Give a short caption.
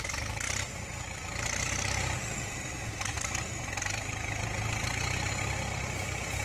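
Kubota tractor's diesel engine running steadily while it pushes soil with a front dozer blade.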